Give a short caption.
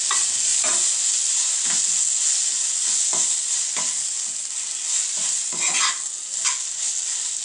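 Elephant apple pieces sizzling in oil and fried spice paste in a nonstick pan, over a steady hiss. A plastic spatula scrapes and knocks against the pan at an irregular pace as they are stirred.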